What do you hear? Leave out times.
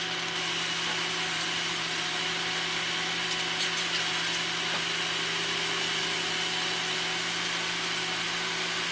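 A run of irregular knocks and clatter.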